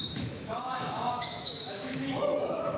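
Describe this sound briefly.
A basketball being dribbled and bouncing on a hardwood gym floor during full-court play, with players' shouts mixed in, echoing in a large gym.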